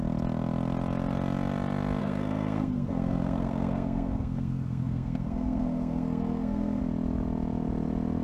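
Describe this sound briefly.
A 2013 Yamaha YZF-R125's 125 cc single-cylinder four-stroke engine accelerating through the gears.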